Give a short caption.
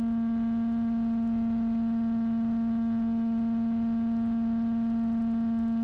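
Steady droning buzz from a model airplane's electric motor and propeller in cruise flight, held at one pitch with a ladder of overtones.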